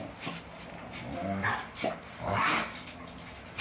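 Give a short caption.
Two dogs play-fighting: low growling with a few short, loud barks.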